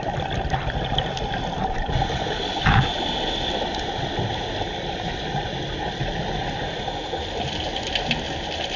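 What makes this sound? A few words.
bubbles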